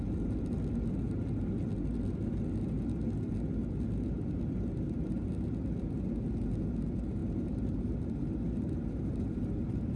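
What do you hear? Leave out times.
Cabin noise of a Boeing 737-800 with CFM56-7B engines rolling out on the runway after landing: a loud, steady rumble and roar.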